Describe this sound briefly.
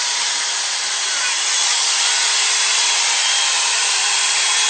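Handheld electric power tool cutting into a block of ice, its motor running steadily with a whine.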